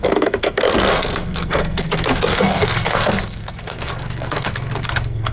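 Red plastic toy bricks clicking and cracking in quick irregular bursts as a car tyre rolls slowly over them, over the low steady hum of the car's engine.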